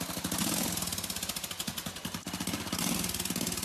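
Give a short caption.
Riding lawnmower's Briggs & Stratton engine running through a straight open exhaust pipe, revving up and backing off several times as the mower is driven around. It idles fine but pops and sputters when the throttle is stomped, which the builder traced to the crankcase vent being tied into the fuel pump so the crankcase could not breathe.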